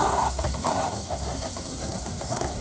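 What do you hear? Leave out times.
Three-cylinder Shay geared steam locomotive moving off slowly.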